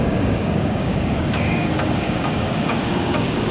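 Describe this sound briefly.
Ocean surf and wind on the microphone: a steady, dense rush of noise strongest in the low end, with faint regular ticks over it.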